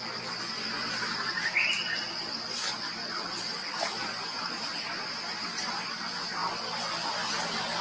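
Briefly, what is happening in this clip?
Outdoor tree-canopy ambience: a steady, high-pitched insect drone runs throughout.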